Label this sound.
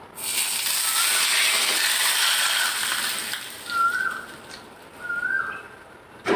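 sizzling oil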